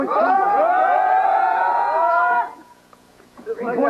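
Several men's voices yelling together in one long drawn-out shout that lasts about two and a half seconds and then stops. A man's voice starts again near the end.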